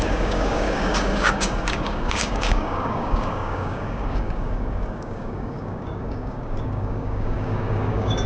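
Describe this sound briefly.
A cat chewing dried sardines (niboshi).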